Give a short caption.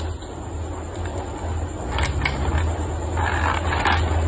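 Small plastic toy doctor tools being set into a hard plastic toy case: scattered light clicks and taps at an irregular pace, over a steady low hum.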